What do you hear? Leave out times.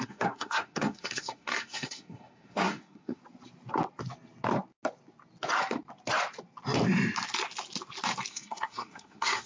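Plastic shrink-wrap being torn and crinkled off a box of baseball cards, with the cardboard box handled: a run of irregular sharp crackles and rustles.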